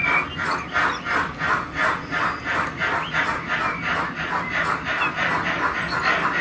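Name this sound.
model locomotive sound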